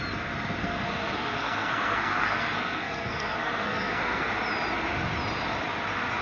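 Forage harvester chopping whole-crop cereal and blowing it into a trailer alongside, with the tractor running: a steady machinery drone that swells a little in the middle. Faint short high chirps sound above it now and then.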